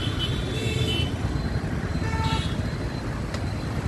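Busy road traffic heard from within the flow: a steady low rumble of engines and tyres, with a vehicle horn tooting near the start and again a little past two seconds in.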